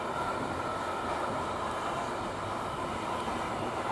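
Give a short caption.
Long freight train of tank and container wagons rolling past, a steady rumble with wheels clacking over the rail joints.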